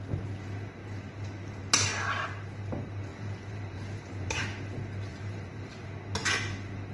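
Metal tongs scraping and clattering against a non-stick wok while stirring a chicken and spinach filling, with three sharp clinks about two seconds apart, the loudest about two seconds in.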